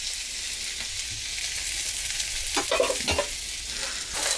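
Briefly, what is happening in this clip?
Onions sizzling steadily in hot oil in a frying pan, with frequent short clicks and scrapes of a utensil stirring them.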